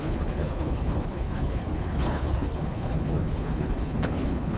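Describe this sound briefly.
Busy downtown street ambience: a steady rumble of traffic and buses with passers-by talking indistinctly.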